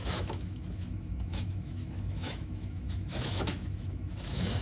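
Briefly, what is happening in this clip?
Folding pocket knife slicing through corrugated cardboard in many short, irregular rasping strokes, with the cardboard rustling and cut pieces dropping into a plastic-lined bin. A steady low hum runs underneath.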